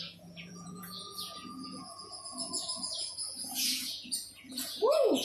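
Small birds chirping in the background: scattered short high chirps and a long thin whistle through the middle. A short, louder sound with a rising-then-falling pitch comes near the end.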